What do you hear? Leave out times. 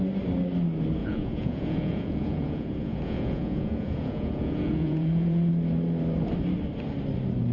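Opel Astra F GSi 16V's four-cylinder 16-valve engine, heard from inside the cabin, driven hard.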